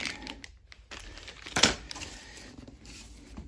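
Clear plastic packaging bags around antenna parts crinkling as they are handled, with a single sharp knock about one and a half seconds in.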